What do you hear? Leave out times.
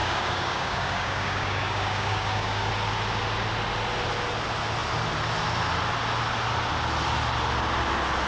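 Scania 143M's V8 diesel engine pulling a car-transporter laden with cars uphill under load.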